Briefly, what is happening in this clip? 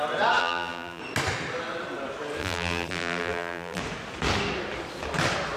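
A nohejbal ball kicked and bouncing on a wooden sports-hall floor during a rally.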